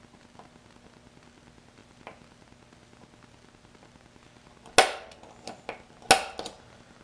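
Center punch marking drill-hole centres in a quarter-inch steel bar on a wooden bench: two sharp metallic snaps about a second and a half apart, with a few lighter clicks and a duller knock near the end.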